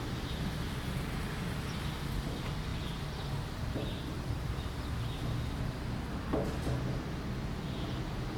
Birds singing, Wind, In the village square
Zoom H2n MS+XY